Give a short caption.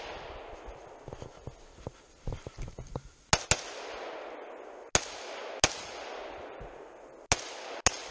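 Rifle shots from a semi-automatic .308 rifle, fired mostly in quick pairs.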